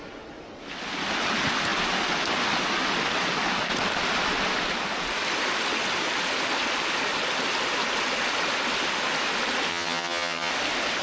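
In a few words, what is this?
stream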